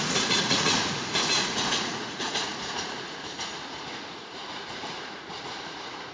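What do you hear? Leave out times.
Loaded tank cars of a long freight train rolling past, their wheels clattering over the rail joints.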